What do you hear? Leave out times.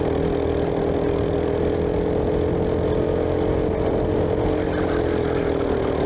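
Go-kart engine running on track, its pitch rising and falling with the revs.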